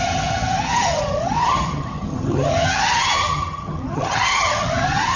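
NewBeeDrone Smoov 2306 1750 kV brushless motors on a 6S FPV quadcopter whining. The pitch holds steady at first, then swoops up and down with the throttle, dips briefly about three seconds in, and climbs again near the end.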